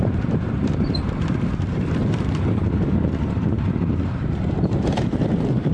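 Wind buffeting the microphone while riding a motorcycle along a dirt track, a steady low rumble with the bike's running underneath.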